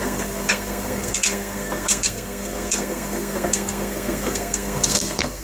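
Washing machine running: a steady hum with a sharp click roughly every three-quarters of a second. Near the end a loud click comes as the hum cuts off.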